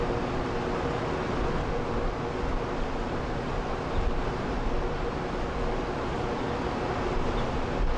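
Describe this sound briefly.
Steady mechanical hum over a background of noise.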